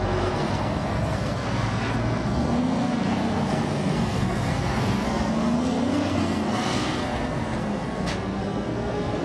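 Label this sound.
truck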